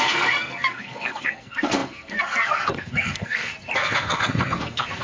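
Chickens calling in short, irregular bursts, with a chicken flapping its wings as it is driven out.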